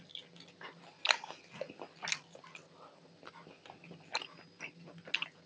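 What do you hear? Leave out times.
Close-up mouth sounds of eating rice and curry by hand.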